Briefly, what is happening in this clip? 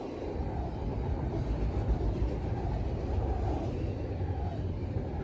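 Double-stack intermodal freight cars rolling past at speed: a steady rumble and clatter of steel wheels on the rails, swelling and easing as each car goes by, with a faint high wheel squeal now and then.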